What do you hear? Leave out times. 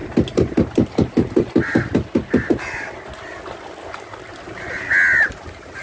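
Outdoor animal calls.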